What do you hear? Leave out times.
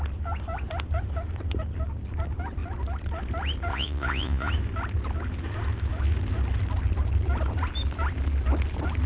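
Mallard ducks quacking on the water.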